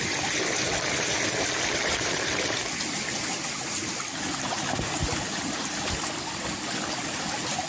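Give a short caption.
Steady rush of running water, as of a stream.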